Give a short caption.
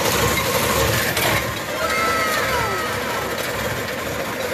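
An engine running steadily at idle, a continuous low throb.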